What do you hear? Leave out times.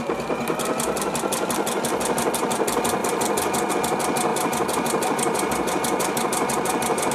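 Electric home sewing machine stitching a seam in cotton.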